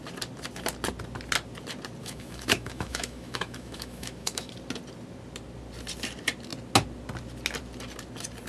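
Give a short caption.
Trading cards being sleeved and put into plastic cases: irregular light clicks, snaps and rustles of plastic sleeves and hard cases, a few louder snaps among them.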